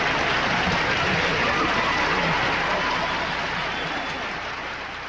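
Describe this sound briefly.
Studio audience applauding steadily.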